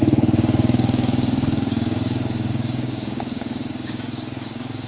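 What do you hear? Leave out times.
A motorcycle passing by on a nearby road.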